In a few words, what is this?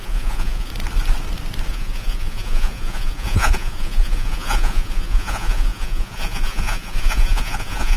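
mountain bike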